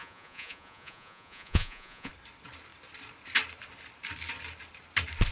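A scuffle: a handful of sharp hits and thuds of bodies and blows, a second or two apart, with rustling and scraping between them.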